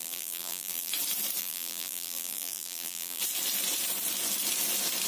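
Chopped onion and green capsicum sizzling in hot oil in a tawa, a steady hiss, with light scattered ticks and scrapes from a spatula stirring them.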